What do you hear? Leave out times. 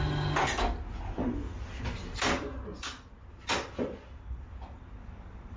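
Chiropractic adjusting table having its padded sections set.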